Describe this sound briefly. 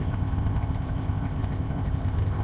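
Ford V8 of an OMC Cobra sterndrive idling steadily, run out of the water on a garden hose, with its cooling water splashing out of the exhaust.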